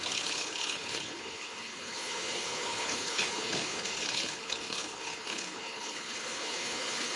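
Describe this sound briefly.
Morphy Richards electric hand mixer running steadily, its beaters whisking ghee and condensed milk in a steel bowl, with scattered ticks of the beaters against the bowl.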